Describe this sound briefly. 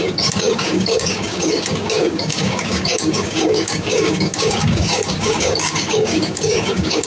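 Spring-coiling machine running continuously, feeding steel wire through its guides and coiling and cutting off small compression springs in a steady, fast rhythmic clatter with a dense ticking of metal parts.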